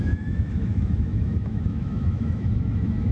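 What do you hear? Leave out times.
Boeing 737-800's CFM56-7B turbofan engines spooling up to take-off thrust, heard inside the cabin over the wing.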